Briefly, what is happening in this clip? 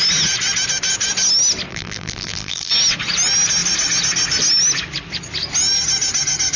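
Loud, dense chorus of many small songbirds chirping and trilling in agitation, a bird-lure recording made to draw in wild small birds. The fast, repeated high notes come in bursts separated by short breaks.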